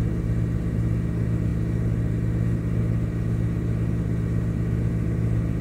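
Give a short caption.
Steady low electrical hum.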